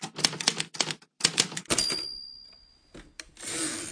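Typewriter typing: a quick run of keystrokes, then a single bell ding about two seconds in that rings away, followed near the end by a sliding swish and knock of the carriage being returned.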